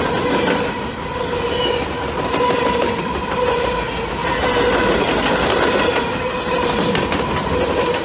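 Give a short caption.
Loaded freight train of covered hopper cars rolling past at close range, its wheels rumbling and clicking over the rails, with a steady whine running underneath.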